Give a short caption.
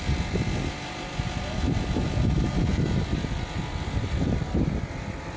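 Low, uneven rumble of wind buffeting the phone's microphone outdoors, over a steady distant city hum.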